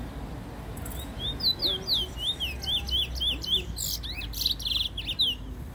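Caged black bullfinch singing: a fast run of quick, sweeping whistled notes lasting about four and a half seconds, beginning about a second in, with a couple of buzzy notes near the end. A low rumble of road traffic runs underneath.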